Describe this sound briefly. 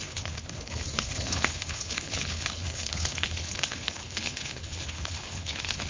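A large bonfire of dry branches and brush burning hard. It gives a dense, irregular run of sharp crackles and pops over a steady low rush.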